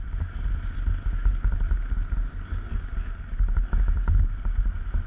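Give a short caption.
Twinshock motocross bike engine running hard under the rider, its pitch rising and falling with the throttle, with heavy wind buffeting and bumps jolting the helmet-mounted microphone.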